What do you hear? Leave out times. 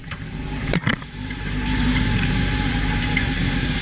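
Motorcycle engine running steadily, rising slightly in pitch.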